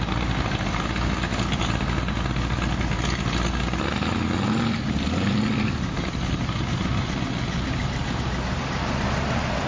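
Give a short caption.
Engines of several cars and trucks idling and revving as they drive past one after another, with changes in sound where one vehicle gives way to the next.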